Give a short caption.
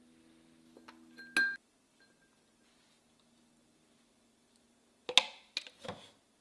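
Kitchen utensils on glass.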